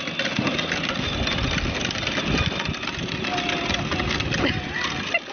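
Battery-powered John Deere ride-on toy tractor driving across wet, gritty asphalt: its plastic wheels roll and crunch with steady crackling and many sharp clicks, over a low rumble.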